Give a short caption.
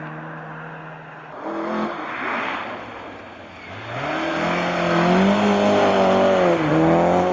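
Historic rally car engine running hard on a snowy ice track: it comes closer and passes at high revs.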